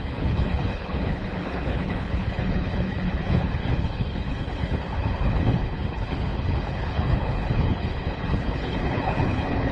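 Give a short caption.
Moving train's running noise, a steady rumble and rush of wheels and air heard from the open coach doorway.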